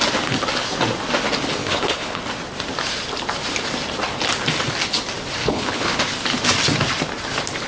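Pembroke Welsh Corgi mother and puppy scuffling on newspaper: irregular paw scrapes and paper rustles, with faint snuffling and licking.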